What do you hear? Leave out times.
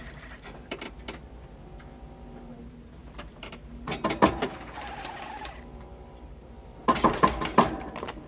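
Machinery inside a mechanical rhino.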